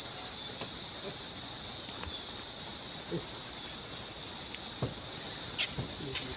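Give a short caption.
Steady, high-pitched insect chorus.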